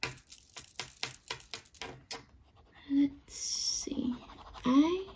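Cross Aventura fountain pen being shaken in quick strokes to get the ink down to a nib that won't start, clicking about five times a second for a couple of seconds. Then the nib scratches on paper, with a short hum of voice near the end.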